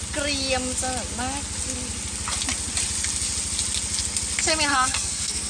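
Sliced pork sizzling in a frying pan on a portable gas stove, with a few sharp clicks of metal tongs against the pan as the meat is turned. A steady low hum runs underneath.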